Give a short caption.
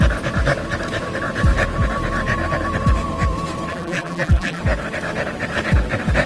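Samoyed dog panting steadily, with irregular dull low thumps throughout.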